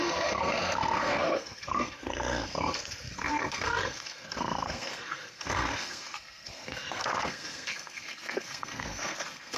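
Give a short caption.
Pigs squealing loudly and calling, begging for food at feeding time.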